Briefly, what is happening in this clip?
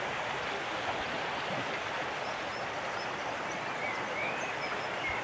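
Steady rush of running water.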